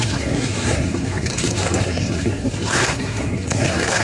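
Water dripping and splashing off a cylindrical net fish trap on bamboo hoops as it is lifted out of the river, over a steady low rumble. A couple of short knocks come about three and four seconds in, as the trap comes down on the stone bank.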